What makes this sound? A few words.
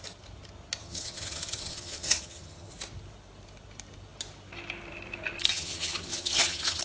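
knife chopping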